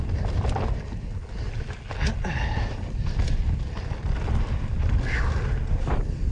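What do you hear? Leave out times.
Mountain bike riding fast down dry dirt singletrack: a steady rumble of wind on the microphone and tyres on dirt, with frequent sharp knocks and rattles from the bike as it hits bumps, roots and rocks.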